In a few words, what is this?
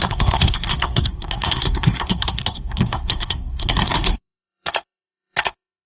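keyboard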